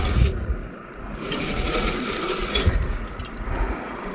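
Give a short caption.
Spinning reel being cranked.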